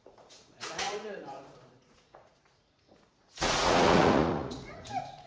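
A rifle fired in one rapid burst of six rounds about three and a half seconds in, the shots running together into a single very loud blast of under a second, then dying away.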